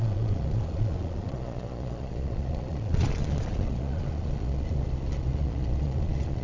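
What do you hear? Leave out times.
Vehicle engine and tyre noise heard from inside the cab while driving on a snow-covered road: a steady low hum over a rumbling road noise.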